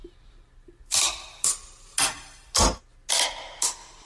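A run of sharp, evenly spaced clicks, about two a second, starting about a second in: the percussive opening of a film trailer's soundtrack.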